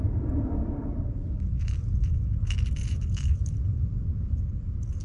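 Low rumble of wind buffeting the microphone on open water, with a cluster of light clicks and jingles about two to three and a half seconds in and a few more near the end.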